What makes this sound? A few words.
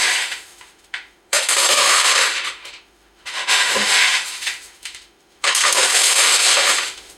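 gravel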